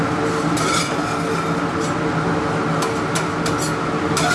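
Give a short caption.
Metal spatula scraping and clicking on a hot dosa griddle as a filled dosa is worked and rolled, with light frying sizzle, over a steady kitchen hum.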